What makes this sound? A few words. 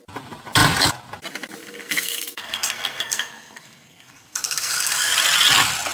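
toy car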